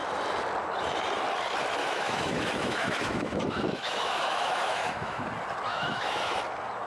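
Kyosho Inferno VE electric RC buggy driving over loose wood-chip mulch, a rough rushing noise of tyres and motor that swells around the middle, mixed with wind buffeting the microphone.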